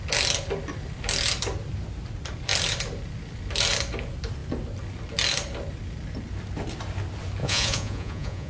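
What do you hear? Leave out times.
Hand ratchet clicking in short spurts as the rocker arm adjusting nuts on a Chevy 350 small-block are turned, the rocker arms being set.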